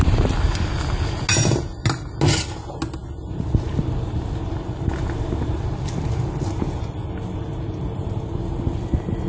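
A perforated metal ladle clinking against a stainless steel pot as boiled broccoli is scooped out: two louder clinks about one and a half and two and a half seconds in, then a few lighter taps. Beneath them runs the low steady sound of the pot's boiling water.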